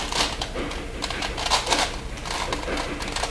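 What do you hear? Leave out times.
Paper being folded and handled by hand: irregular soft crinkles and crackles, coming in clusters throughout.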